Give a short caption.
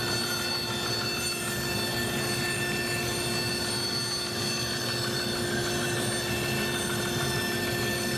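Laguna 14|12 bandsaw running and cutting a circle in plywood on a circle-cutting jig: a steady hum and whine of several held tones with little change.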